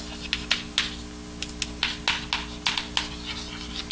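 Chalk writing on a blackboard: a dozen or so faint, irregular taps and short scratches as the chalk strikes and drags across the board.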